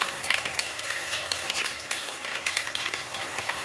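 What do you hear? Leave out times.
Battered vegetable kakiage deep-frying in a small pot of hot oil: dense, steady sizzling with quick crackles and pops.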